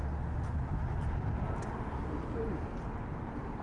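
Street traffic: a car driving past on the road, a steady rushing noise with low rumble.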